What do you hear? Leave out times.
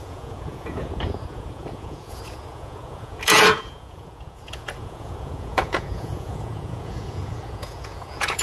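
Scattered metallic clinks and knocks of hand tools, sockets and bits being picked up and set down in a plastic tool tray.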